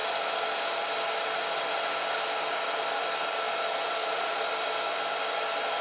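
Steady fan whir with a high-pitched whine and a lower hum, with a few faint ticks from the plastic part being handled.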